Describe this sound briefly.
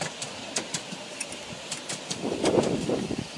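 Steam-hauled miniature railway train running along the track, heard from a riding car: a steady rumble with many sharp, irregular clicks of the wheels on the rails.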